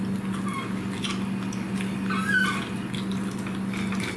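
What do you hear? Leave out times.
A metal fork clinking and scraping on a plate at irregular moments, with close chewing sounds, over a steady low hum.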